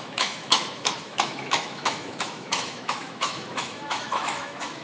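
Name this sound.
horse hooves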